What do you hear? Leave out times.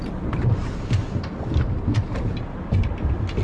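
Water slapping and knocking irregularly against the hull of a small open fibreglass boat on the sea.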